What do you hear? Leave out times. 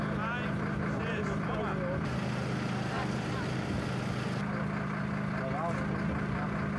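An engine running steadily, a low even drone.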